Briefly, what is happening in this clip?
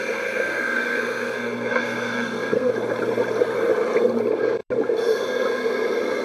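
Underwater ambient noise picked up by a dive camera: a steady watery rushing with faint, even hums, swelling and easing slowly.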